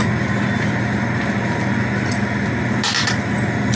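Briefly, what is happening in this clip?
A steady low hum runs throughout, with a handful of sharp clinks and taps of a ceramic bowl and spatula against a stainless steel pot as garlic slices and cumin seeds are tipped into the oil.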